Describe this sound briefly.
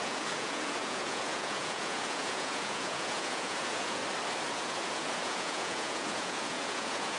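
Fast whitewater river rushing steadily below a footbridge: a constant, even noise of running water with no let-up.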